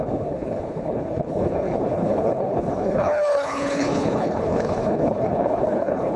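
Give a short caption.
Motorcycle cruising at highway speed, heard as a loud, steady rush of wind on the camera microphone with the engine's even hum underneath.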